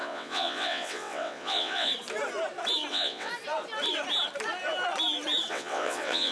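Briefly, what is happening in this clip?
Crowd of mikoshi bearers chanting together in a steady rhythm as they carry the portable shrine.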